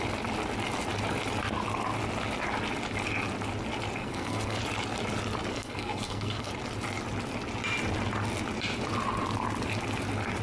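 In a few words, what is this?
cooking pot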